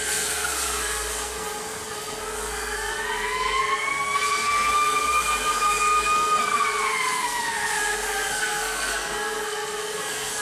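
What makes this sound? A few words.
electric motor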